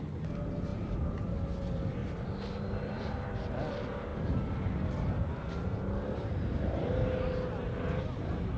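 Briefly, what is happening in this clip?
Ferrari 250 Testa Rossa's V12 engine revving up and down as the car powerslides on ice.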